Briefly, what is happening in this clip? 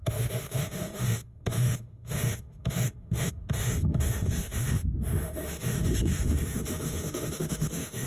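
Rusty steel saw blade being hand-sanded with a sanding block.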